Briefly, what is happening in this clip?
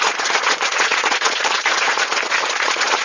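Steady applause: many hands clapping together in a dense, even patter.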